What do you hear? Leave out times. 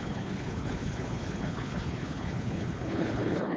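Harbour ambience: wind rumbling on the microphone over a faint steady low hum.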